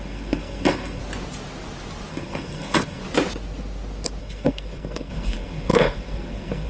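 Small metal clicks and taps of a brass zip and a screwdriver being handled: about six scattered sharp clicks, the loudest about half a second in and about five and a half seconds in.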